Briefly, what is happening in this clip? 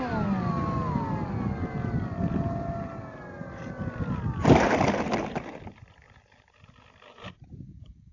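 Electric motor and propeller of a HobbyKing Bix3 RC plane whining in several tones.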